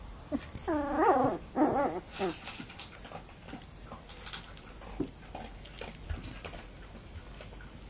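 Swedish lapphund puppies, about three weeks old, vocalizing in play: two short, wavering high-pitched calls about a second in. Faint scratching and rustling of bedding follows.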